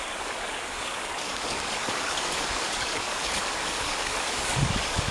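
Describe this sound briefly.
Small seasonal waterfall running steadily down a rock cliff, a constant splashing trickle of water.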